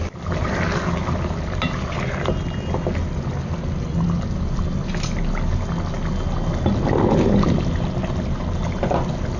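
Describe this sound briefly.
Beef and potato curry being stirred in a pot: faint wet, sloshing liquid sounds, with a few sharp clicks of a spoon against the pot.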